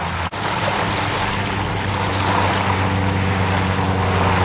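Motorboat engine running steadily: an even, low hum with a hiss of wind and water over it.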